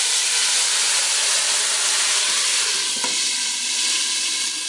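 Steady hissing noise with a few faint ringing tones, slowly fading, then stopping abruptly.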